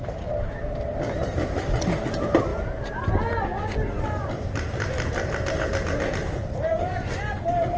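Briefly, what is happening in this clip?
Distant shouting voices with scattered sharp pops of paintball markers firing.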